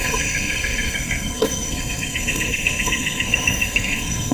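Night insects of a tropical forest: crickets chirping in rapid pulsed trills over a steady high-pitched insect drone. A single sharp knock about one and a half seconds in.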